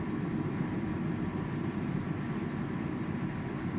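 Endress diesel forced-air heater running at full burn: a steady rushing noise of its fan and burner flame, mostly low in pitch and even throughout. Its fuel pump pressure is set to 4 PSI, so the combustion cone glows red and the heater burns clean without smoking.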